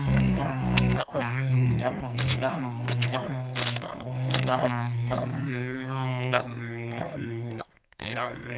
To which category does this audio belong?
Sound effects > Human sounds and actions